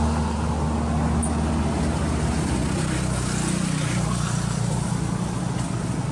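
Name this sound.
vehicle engine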